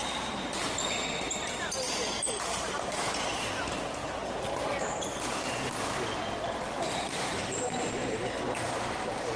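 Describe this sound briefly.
Badminton rally: sharp racket strikes on the shuttlecock at irregular intervals, echoing in a large sports hall over a steady murmur of voices.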